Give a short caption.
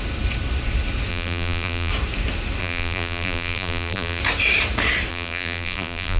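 Wind rumbling on a phone microphone.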